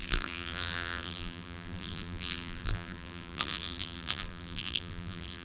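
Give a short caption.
Side cutters working small steel tabs and screws out of aluminium pieces salvaged from TV circuit boards: a scatter of sharp, light metal clicks and snips.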